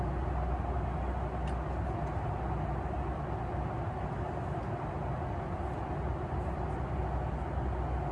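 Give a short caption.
Steady cabin drone of a Boeing 737 MAX 8 airliner in cruise flight: an even, low rushing hum with no change in pitch or level.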